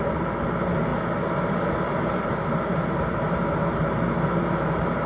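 Steady low rumbling noise from a small electric coffee-bar appliance heating up, with a faint low hum underneath.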